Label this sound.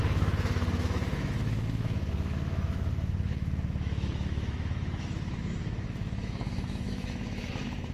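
traffic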